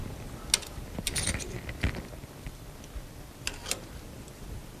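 A handful of faint, scattered clicks and light metallic taps from hands handling parts at the chuck of a stopped metal lathe; no motor is running.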